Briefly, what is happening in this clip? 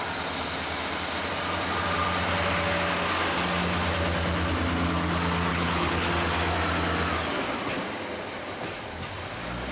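Underfloor diesel engines of diesel multiple-unit passenger trains running as the trains move through the station.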